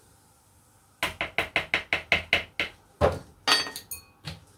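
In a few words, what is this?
spoon on bowl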